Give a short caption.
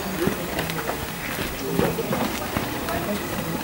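Hoofbeats of a horse trotting on a sand dressage arena: soft, quick footfalls, with faint voices murmuring in the background.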